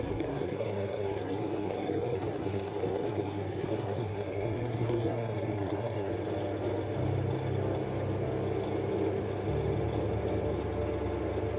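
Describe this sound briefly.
Metal lathe running steadily, turning a bar of D6 tool steel while the integral tsuba of a knife blank is contoured, with a constant machine hum and whine.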